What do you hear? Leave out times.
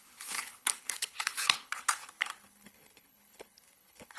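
Cardboard box and clear plastic packaging crinkling and rustling as a small product is unpacked by hand. It comes in four spells of crackling.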